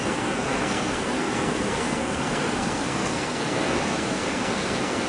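Gas burner flame running with a steady, even rushing hiss.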